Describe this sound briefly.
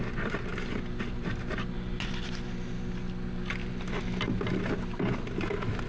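A steady low hum, with scattered soft taps and rustles from a loose peat and tree fern substrate mix being crumbled by hand into a rock planter.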